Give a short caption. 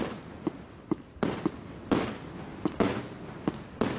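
A 150-shot consumer fireworks cake with 30 mm tubes firing continuously.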